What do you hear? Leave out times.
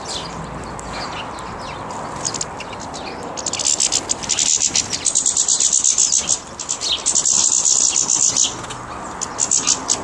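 Small finches twittering.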